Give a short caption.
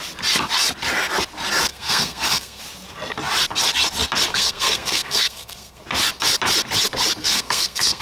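Vintage Stanley No. 4 smoothing plane pushed in quick, repeated strokes along a board face, each stroke a short scraping hiss as a shaving comes off, in runs broken by brief pauses. The planing smooths away the faint scallops left by a helical-cutter machine planer.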